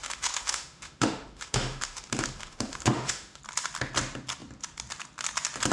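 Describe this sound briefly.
A 3x3 speedcube, a MoYu WeiLong WR M, turned rapidly one-handed: a dense run of quick plastic clicks and clacks as the layers snap round, in fast spurts with short pauses.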